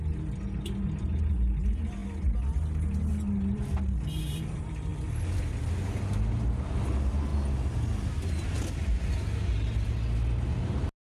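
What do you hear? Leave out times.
Steady low rumble of a vehicle's engine and tyres heard from inside the cabin while driving on a highway.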